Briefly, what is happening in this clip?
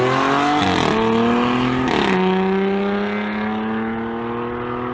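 SUV engine accelerating hard through the gears.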